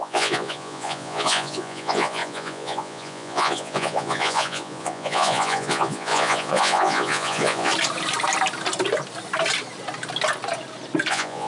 Lithuania - Yacht Club
Recordist: Raimonda Diskaitė
Description: Near the yacht club on the coast of the lagoon. Floating boats, dogs barking and random passengers talking. Recorded with ZOOM H2N Handy Recorder.